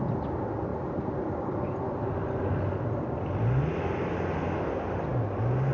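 Jet engines of an Airbus A340-600, four Rolls-Royce Trent 500s, running at low power as the airliner taxis: a steady rumble and hiss with a steady hum. In the second half a low tone rises, dips and rises again in pitch, then holds.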